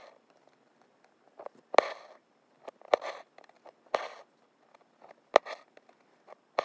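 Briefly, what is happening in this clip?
Embroidery needle punching through fabric stretched taut in a hoop.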